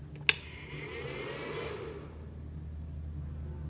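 A single sharp click about half a second in as the power switch of a Whistler power inverter is pressed to turn it on, followed by a soft whir that swells and fades over about a second, over a faint steady low hum.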